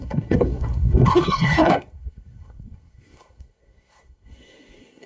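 Rumbling handling noise on a phone's microphone as the camera is moved, with a brief high-pitched squeal about one and a half seconds in. After that it falls mostly quiet.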